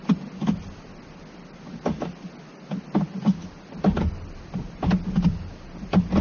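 Subaru WRX STI manual gear lever being shifted through the gears, with a run of short notchy clicks and clunks as it moves through the gate and drops into each gear, often two or three in quick succession.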